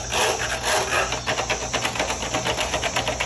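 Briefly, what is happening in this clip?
Fingers rubbing ghee across the ribbed bottom of a disposable aluminium foil tray: many short, scratchy scraping strokes on the foil.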